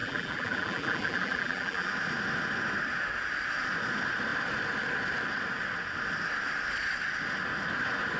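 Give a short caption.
A steady, loud rush of wind on the microphone mixed with the hiss of sliding over packed snow, from a camera carried downhill on a ski run.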